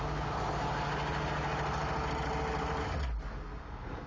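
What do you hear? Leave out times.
Ford 302 small-block V8 in a 1938 International D15 rat rod idling steadily just after a cold start.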